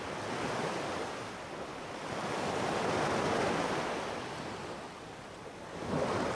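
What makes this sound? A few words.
ocean waves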